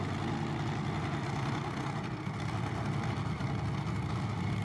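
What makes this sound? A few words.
dragster engine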